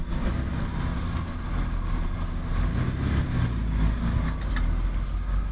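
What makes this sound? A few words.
car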